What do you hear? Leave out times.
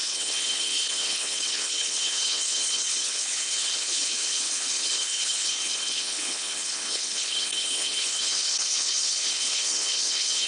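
Angle grinder grinding the rusty steel tube of a Dana 60 axle, cleaning it to bare metal ready for tack welding. After a couple of short bursts it runs steadily with a constant high whine.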